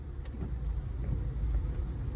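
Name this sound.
car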